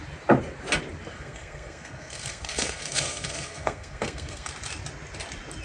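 A few irregular light clicks and knocks, the sharpest about a second and a quarter in, with a looser run of smaller clicks in the middle.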